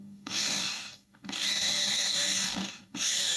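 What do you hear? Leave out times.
Electric pencil sharpener's motor whirring as a pencil is pushed in, starting and stopping in several short runs.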